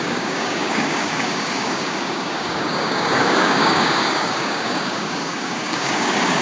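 Ocean surf breaking and washing up a sandy beach. It is a steady rushing wash that swells louder about three and a half seconds in as a wave breaks, and again near the end.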